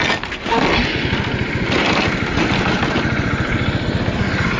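A motorcycle engine running at a steady idle. A few brief scuffing noises come at the very start and again about two seconds in.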